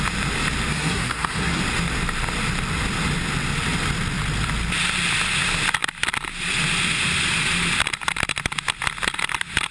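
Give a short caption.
Cessna 150's Continental O-200 four-cylinder engine and propeller running, heard through heavy wind noise buffeting a camera microphone mounted outside on the wing strut.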